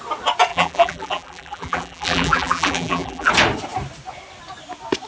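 Chickens clucking, louder in the middle, among a few light clicks and taps.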